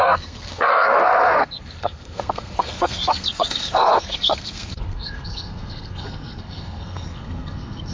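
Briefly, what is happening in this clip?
Fayoumi hen clucking.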